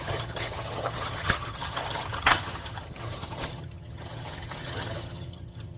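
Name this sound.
plastic bag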